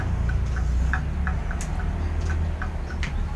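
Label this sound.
ticking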